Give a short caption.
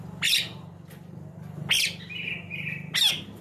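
Javan myna calling.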